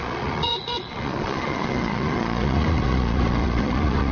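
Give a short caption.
Motorcycle riding along a road: engine running steadily under a continuous rumble of wind on the microphone, with surrounding traffic.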